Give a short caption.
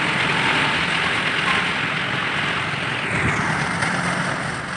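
A tanker truck's engine running steadily under a loud, even hiss of disinfectant spraying from its hose.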